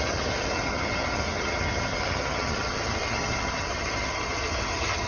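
FANUC CNC drill and tap centre running its program, its spindle and drives giving a steady whine.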